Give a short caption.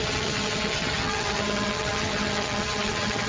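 3DR Solo quadcopter's four electric motors and propellers running steadily in flight: a whine of several steady tones over a rush of air noise.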